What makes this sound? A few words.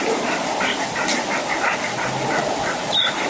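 dog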